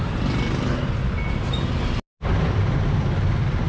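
Steady motor-vehicle engine and traffic noise, broken by a brief cut to total silence a little over two seconds in.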